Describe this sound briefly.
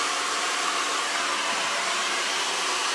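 Handheld hair dryer running steadily: a constant rush of air with a steady motor hum, blowing wet poured paint across a tabletop.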